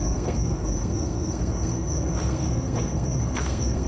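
Crickets chirring in one steady, unbroken high trill, with a few faint sharp clicks and taps over a low background rumble.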